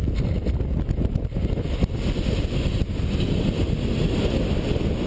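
Airflow buffeting a helmet-mounted action camera's microphone in paraglider flight: a steady, loud low rumble of wind noise.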